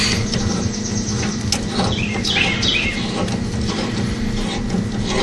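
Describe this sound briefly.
A screwdriver turning the screw of a worm-drive hose clamp on a rubber heater hose, making scattered faint clicks. Birds chirp in the background over a faint steady hum.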